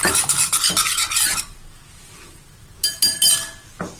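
Wire whisk beating eggs in a glass bowl, quick strokes ticking against the glass, which stop about one and a half seconds in. About three seconds in, the whisk clinks against the bowl with a brief ring, then gives a light knock.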